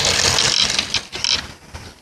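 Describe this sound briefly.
Radio-controlled Associated SC10 short course truck converted into a snowmobile, its motor and paddle tires spinning on snow in bursts of throttle.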